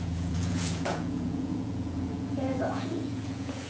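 A steady low hum runs under a few light knocks and clatters, as of objects handled at a toy kitchen sink. The hum fades just before the end.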